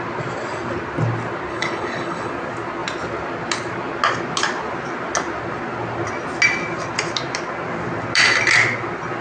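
Light, scattered taps and clicks of a spoon and a plastic container against a terracotta bowl as dry powders are added and stirred, with a louder pair of knocks near the end.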